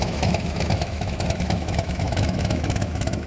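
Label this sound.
car engine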